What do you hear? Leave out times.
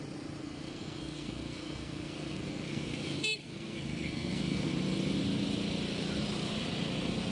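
Road traffic: motor vehicle engines running steadily.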